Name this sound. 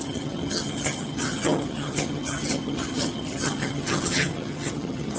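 dough rolling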